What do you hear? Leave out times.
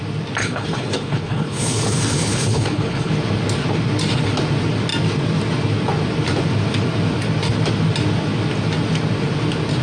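A slotted spatula scraping and knocking against a large metal pan as chunks of goat meat are stirred and turned, giving scattered clicks over a steady low hum.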